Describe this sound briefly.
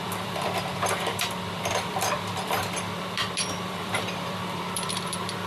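Metal measuring spoons clinking and jangling as spice is spooned into a pot.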